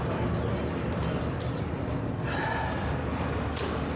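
Outdoor ambience: a steady low rumble with faint bird chirps, a breath about two and a half seconds in, and a single sharp click near the end.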